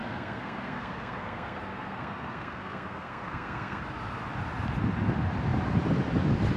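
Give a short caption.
Wind buffeting the microphone outdoors.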